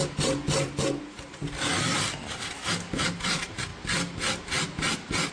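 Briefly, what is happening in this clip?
Small hand-held grater rasping rigid styrofoam foam, rounding off its edges in quick back-and-forth strokes.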